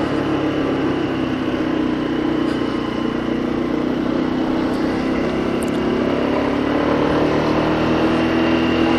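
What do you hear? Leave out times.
Honda SH150i scooter's single-cylinder four-stroke engine running at low speed, its pitch rising and falling with the throttle.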